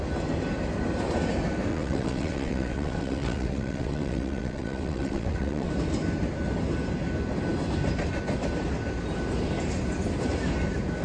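Steel covered hopper cars of a BNSF freight train rolling past close by: a steady rumble of wheels on rail, with scattered clicks and clanks as the wheels cross the rail joints.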